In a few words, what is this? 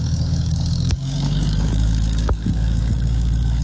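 car engine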